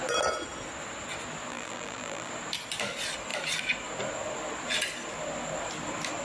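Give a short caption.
A plastic rice paddle scooping cooked rice onto a plate.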